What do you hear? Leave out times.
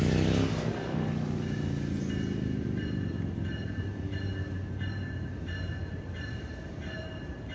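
Norfolk Southern freight train led by GE diesel locomotives approaching and rumbling closer, with a grade-crossing bell ringing in a steady repeated ding.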